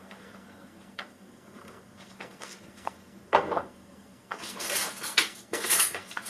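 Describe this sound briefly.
Metal clinks and rattles from handling a desktop computer's sheet-metal chassis and drive cage.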